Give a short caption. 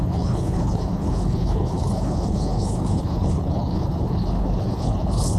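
Felt-tip marker strokes squeaking and scratching on a whiteboard as words are written, over a steady low hum.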